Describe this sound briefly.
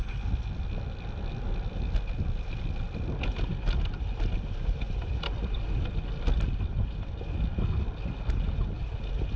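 Wind buffeting the microphone of a camera on a moving bicycle: a steady low rumble.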